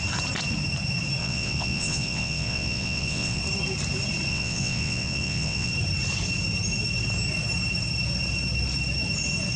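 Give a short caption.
Steady high-pitched insect drone, one unchanging tone, over a low outdoor rumble.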